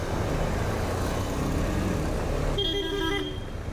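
Single-cylinder KTM Duke 250 motorcycle riding along, a steady engine rumble with road and wind noise. A vehicle horn gives one short toot about three seconds in.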